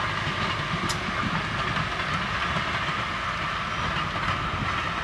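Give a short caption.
British Railways class 03 diesel shunter D2059, with its Gardner eight-cylinder engine, passing with a steady low drone.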